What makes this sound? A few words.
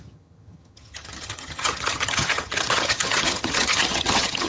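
plastic wrap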